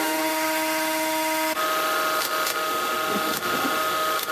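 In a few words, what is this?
drill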